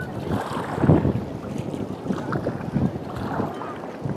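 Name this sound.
kayak paddling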